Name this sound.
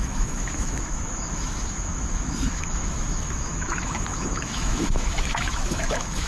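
cast net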